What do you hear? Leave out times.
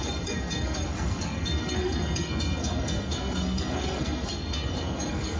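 Loaded gravel hopper cars of a freight train rolling steadily past at a grade crossing, their steel wheels clacking over the rail joints in a continuous low rumble. The crossing's warning bell rings rapidly over it.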